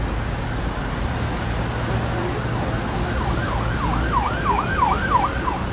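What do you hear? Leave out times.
Emergency vehicle siren in a fast yelp.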